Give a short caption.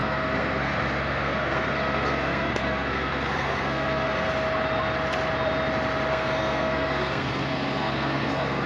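A fire tender's engine running steadily, with a steady tone through it and voices in the background.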